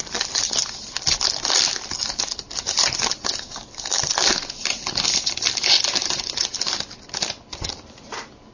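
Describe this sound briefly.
Foil wrapper of a Topps Strata football card pack being torn open and crinkled by hand.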